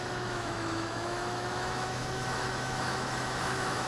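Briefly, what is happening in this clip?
ParkZone Icon A5 RC plane's electric motor and propeller whining steadily as heard from its onboard camera, the pitch dipping briefly a few times.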